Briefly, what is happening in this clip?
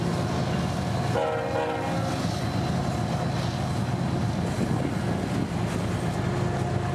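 Union Pacific diesel freight locomotive sounding its multi-chime horn while passing.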